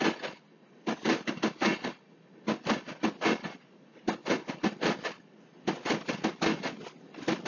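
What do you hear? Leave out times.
Steel wheels of an empty freight train's hopper cars clacking over a rail joint as the cars roll past.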